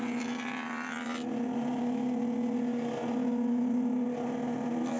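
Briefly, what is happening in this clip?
Electric jointer-planer running with a steady motor hum.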